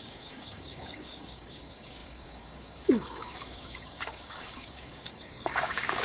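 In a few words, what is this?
rooster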